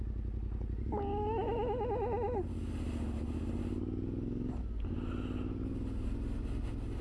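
Yamaha Ténéré 700's parallel-twin engine running steadily under way, its note dipping briefly about four and a half seconds in. A wavering, warbling tone sounds over it for about a second and a half, shortly after the start.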